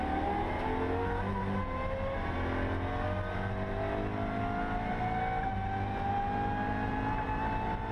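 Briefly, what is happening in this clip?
BMW E92 M3's V8 engine heard from inside the stripped, roll-caged cabin, pulling hard at high revs.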